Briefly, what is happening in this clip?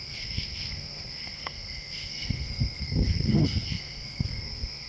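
Night chorus of crickets and other insects: a steady high trilling with recurring groups of pulsing calls.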